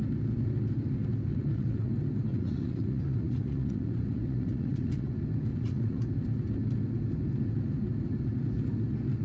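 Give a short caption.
Steady low rumble of engine and airflow noise inside the cabin of an Airbus A330-300 descending on approach, heard from a window seat beside the wing.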